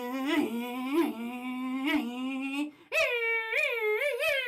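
A man imitating a Formula race car engine with his voice: a long buzzing drone with quick pitch blips, a short break about three seconds in, then a higher drone with dips, mimicking the car running and shifting gears.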